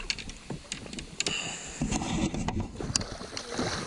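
Water splashing and sloshing in the shallows as a small flathead catfish is landed by hand at the river's edge, with irregular knocks and a louder stretch about two seconds in. Wind rumbles on the microphone.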